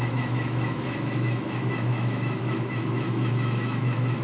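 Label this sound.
race car engine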